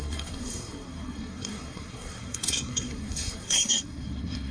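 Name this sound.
pipe fittings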